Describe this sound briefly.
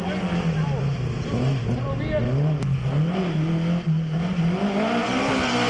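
Slalom race cars' engines revving hard and dropping back again and again as they accelerate and brake through the cones.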